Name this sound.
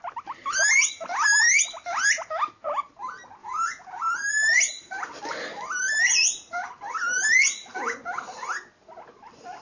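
guinea pig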